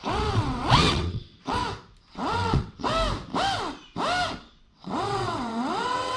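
Handheld drill with a number 41 bit drilling out an aluminum aircraft rivet from its shop-head side, run in about six short trigger pulses and then one longer run near the end. The motor whine sags and recovers in pitch within the pulses.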